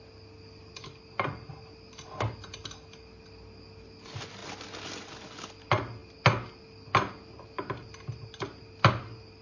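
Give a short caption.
Raw potatoes being set down one at a time into a ceramic baking dish, knocking against it and against each other, with a plastic potato bag crinkling and rustling between the knocks.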